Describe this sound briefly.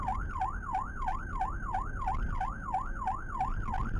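Emergency siren on a fast yelp, its pitch rising and falling rapidly and without a break, heard inside the cabin of a Suzuki APV ambulance, with engine and road rumble beneath.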